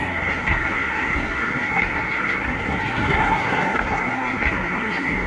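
Underwater sound of a scuba dive: steady water noise with scattered low knocks and a faint tick about every two-thirds of a second. A high hiss sounds at the start and again near the end.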